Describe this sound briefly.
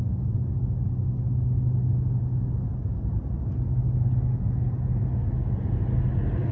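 A steady low engine hum.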